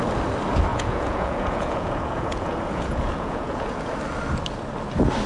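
Wind buffeting the microphone over the tyre noise of a RadRover fat-tire electric bike rolling slowly across pavement, with one low thump near the end.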